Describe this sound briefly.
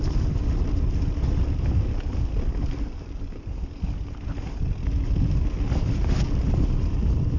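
Wind rushing over an action camera's microphone, mixed with the tyre rumble and chatter of a full-suspension mountain bike descending a dirt forest trail at speed.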